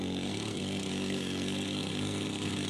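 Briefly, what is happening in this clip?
Craftsman chainsaw idling.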